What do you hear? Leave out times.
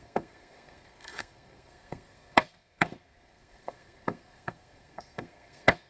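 Knife blade chopping into a wooden stick.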